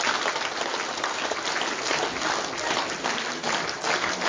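Audience applauding: a steady patter of many hands clapping at once.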